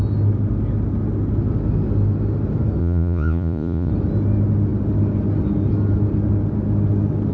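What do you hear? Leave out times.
Pratt & Whitney PW150A turboprops and six-bladed propellers of a Dash 8 Q400 at takeoff power, heard inside the cabin. A steady, loud low propeller drone over rumble as the aircraft rolls down the runway and lifts off.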